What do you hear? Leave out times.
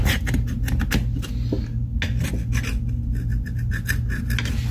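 Rapid rasping, scrubbing strokes of hand cleaning on an old GE bench grinder's housing. The strokes come in spells broken by brief pauses, over a faint steady low hum.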